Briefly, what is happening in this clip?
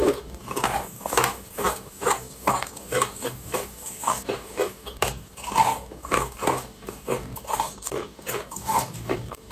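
Soft chalk soaked in water being bitten and chewed close to the microphone.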